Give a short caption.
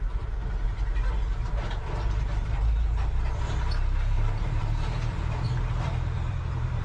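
John Deere tractor engine running, heard from inside the cab.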